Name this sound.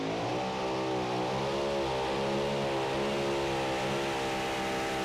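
pulling truck engine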